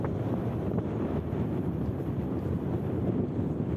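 Wind buffeting the microphone while travelling along a road on a vehicle, a steady low rumble with the vehicle's running noise underneath.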